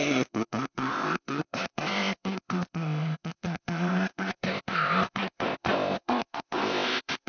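Rally car engine revving hard through tight tarmac corners, its pitch climbing and dropping with throttle and gear changes. The recording cuts out in brief silent gaps about three times a second.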